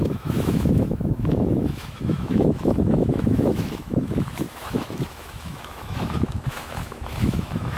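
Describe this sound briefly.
Footsteps and rustling through tall dry grass and brush, with irregular scuffs and thuds.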